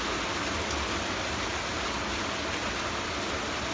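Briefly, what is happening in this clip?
Heavy rain falling, a steady even hiss, with a few faint clicks over it.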